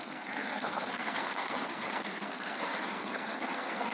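Waterbird flock on a lake: a steady rush of splashing water and wings, with many faint clicks and a few short faint calls.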